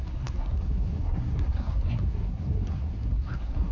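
Wind buffeting the microphone, a loud steady low rumble, with distant voices calling faintly over it and a few sharp taps.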